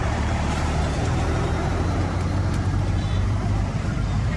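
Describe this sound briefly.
Street traffic.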